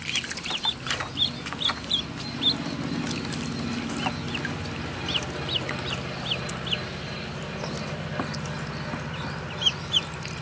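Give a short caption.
A brood of Pekin ducklings peeping continually: many short, high calls overlapping, with scattered small clicks.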